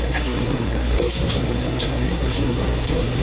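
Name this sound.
cricket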